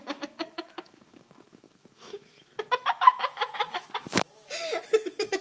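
Giggling laughter in three spells of quick bursts, with one sharp click about four and a half seconds in.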